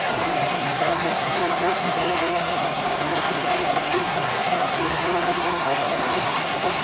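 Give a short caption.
Steady hum of industrial machinery on a machine shop floor, with a constant mid-pitched whine over an even noise.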